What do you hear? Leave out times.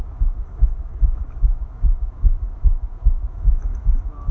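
Wind buffeting the microphone.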